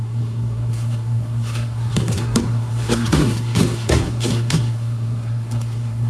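Bare feet and hands slapping and thudding on foam gym mats as two kids drop into a sprawl and scramble back up: a run of quick slaps and thumps in the middle, over a steady low hum.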